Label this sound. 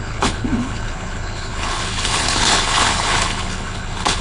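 knocking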